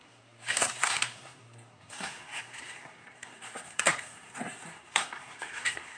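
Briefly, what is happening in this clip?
Bubble wrap and clear plastic sheeting crinkling in irregular crackling bursts as they are handled and pulled away from a cardboard box.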